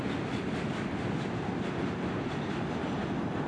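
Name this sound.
train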